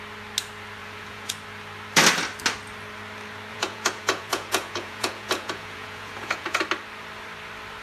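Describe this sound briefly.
Small hammer tapping on metal at a motorcycle's rear brake torque-arm bolt, setting a new split pin.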